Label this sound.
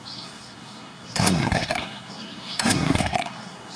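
chainsaw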